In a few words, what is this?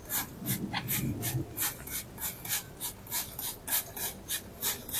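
spray bottle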